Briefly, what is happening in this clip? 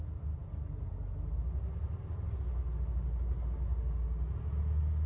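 Scania N94UD double-decker bus's five-cylinder diesel engine running under way, heard from inside the cabin as a deep steady drone.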